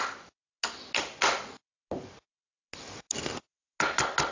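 Wooden mallet tapping the pins back into a Hatsan BTS12 12-gauge bullpup shotgun. Sharp knocks come in quick runs of two or three, with short pauses between.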